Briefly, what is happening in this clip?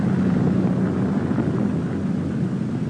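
Tank engines running with a rumble of moving armour.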